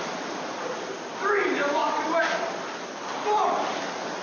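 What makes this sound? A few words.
rowing machine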